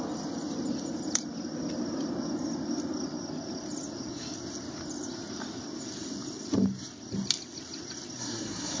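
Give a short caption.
Hoof nippers trimming a horse's front hoof.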